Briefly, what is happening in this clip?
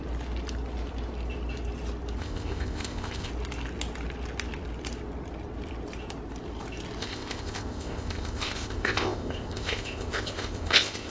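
Hands squishing and kneading thick foam-bead slime. It makes sticky crackling and a string of sharp pops as air pockets burst.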